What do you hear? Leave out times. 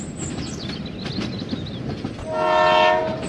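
Battery-powered toy train running on a plastic track with a steady rattling clatter.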